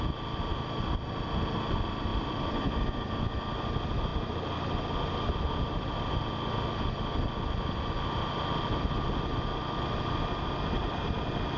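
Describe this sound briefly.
Motorcycle engine running steadily while riding, heard with heavy wind rush on the bike-mounted microphone.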